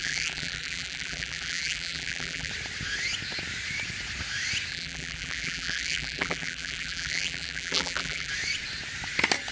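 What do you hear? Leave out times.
Cicadas singing in a steady high chorus.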